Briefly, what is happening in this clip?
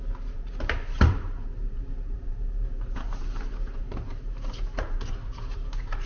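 Hands handling paper and boxed toiletries on a bathroom counter: rustling, sliding and small taps.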